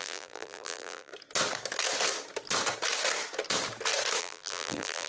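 Plastic clicks and clatter from a Nerf Recon blaster being handled, its priming slide worked back and forth, with many quick irregular clacks.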